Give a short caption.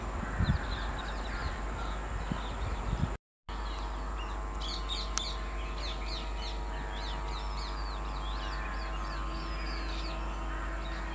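Outdoor birdsong: crows cawing now and then over many small birds chirping, against a steady background hum.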